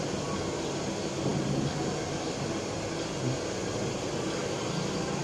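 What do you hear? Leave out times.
A blower running steadily: an even rushing noise with no breaks.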